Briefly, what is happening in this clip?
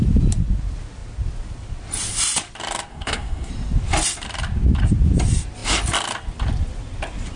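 Chopper motorcycle being kick-started a few times: the kick pedal drives the engine through short, rumbling turn-overs, and the engine does not catch and run.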